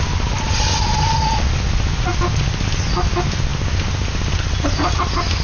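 Hens clucking faintly: one drawn-out call about half a second in, then short clucks in pairs and small clusters through the rest, over a low steady background rumble.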